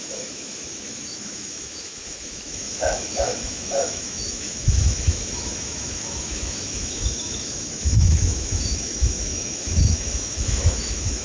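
Night chorus of insects, a steady high-pitched trill. A few faint short calls come about two and a half to three and a half seconds in. Dull low thumps come several times in the second half, the loudest about eight seconds in.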